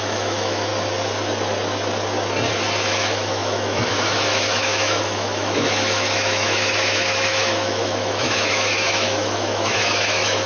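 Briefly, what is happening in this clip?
Vacuum cleaner running.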